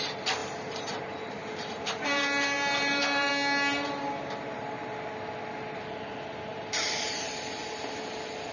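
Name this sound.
train horn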